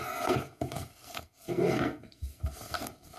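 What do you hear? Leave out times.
Scissors cutting and scraping at a cardboard earbud box while hands rub and handle the packaging: irregular snips, scrapes and rustles with short pauses between them.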